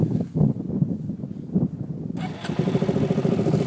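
Dirt bike engine running at low revs with an uneven chugging beat. About two and a half seconds in, a steady rushing noise joins it along with a steadier, higher engine note.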